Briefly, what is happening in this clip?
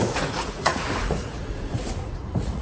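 Light knocks and shuffling from handling a portable inverter generator on a wooden display stand.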